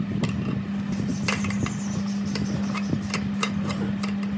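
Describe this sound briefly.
Light, irregular metallic clicks and taps of a wrench and hammer on the steel shaft and bearing housing of a tape cutting machine, over a steady low hum.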